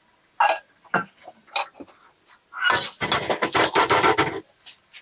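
Metal ladle clinking and scraping against a steel wok while stir-frying vegetables. A few separate clinks come first, then about three seconds in a quick run of scraping strokes that lasts a second and a half.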